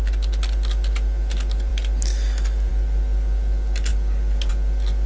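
Typing on a computer keyboard: a run of irregular key clicks with short pauses, over a steady low hum.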